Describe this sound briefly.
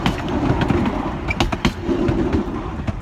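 Narrow-gauge passenger coaches rolling past on steel rails, the wheels clicking over rail joints with a rumble.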